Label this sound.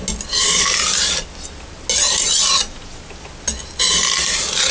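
knife on whetstone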